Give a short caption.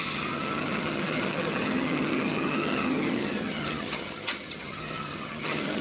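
Automated side-loader garbage truck's engine revving up and falling back again and again as it drives the hydraulic lifting arm, with short hisses of air from its brakes.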